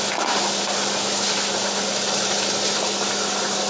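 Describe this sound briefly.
Steady low electrical hum over faint room noise.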